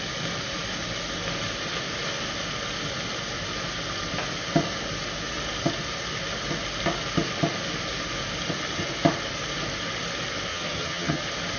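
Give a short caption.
Chicken breast strips and onion sizzling as they fry in a pot, with a spatula stirring and now and then knocking against the pot.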